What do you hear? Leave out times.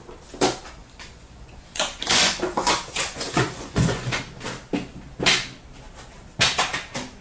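A sealed box of Upper Deck The Cup hockey cards being unwrapped and opened by hand: plastic wrap crinkling and tearing, with cardboard scraping and light knocks. The sound comes in irregular clusters of sharp crackles separated by quieter pauses.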